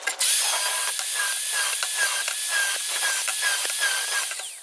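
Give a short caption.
Angle grinder grinding the leftover splines off the steel hub of a ceramic-paddle clutch drive plate.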